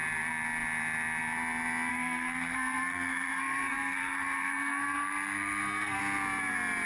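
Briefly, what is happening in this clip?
Sport motorcycle's engine running hard on a racetrack, heard from the bike itself.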